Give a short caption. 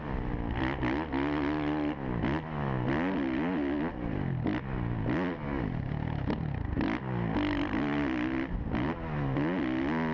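Motocross dirt bike engine revving up and falling off again and again as the rider accelerates, shifts and rolls off around the track, heard from a helmet-mounted camera.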